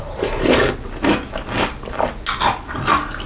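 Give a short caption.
Close-miked chewing of Oreo O's cereal in milk.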